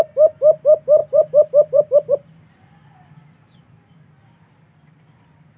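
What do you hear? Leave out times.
Dove calling.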